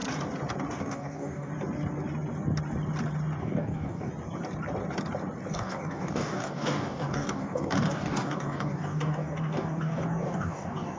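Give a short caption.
A small vehicle rattling and clattering as it rides over a rough, rutted dirt road.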